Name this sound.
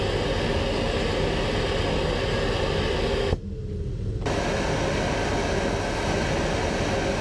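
central vacuum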